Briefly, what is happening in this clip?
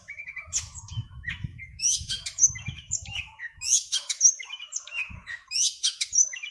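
Long-tailed shrike (cendet) calling.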